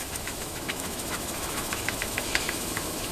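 WWS electrostatic static grass applicator switched on and being shaken over the layout: a steady low hum with many irregular light ticks and crackles.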